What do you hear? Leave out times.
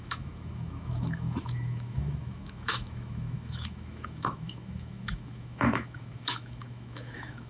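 Close-up mouth sounds of someone eating saucy chicken wings.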